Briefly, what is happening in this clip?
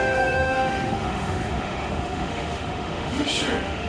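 Kawasaki C151 metro train heard from inside the car as it brakes into a station: the traction motor whine falls slowly in pitch over running rumble from the wheels and rails.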